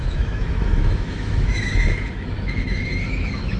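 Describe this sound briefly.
Sangi Railway ED45 electric locomotives rumbling slowly along the yard track on a shunting move to couple up with freight wagons.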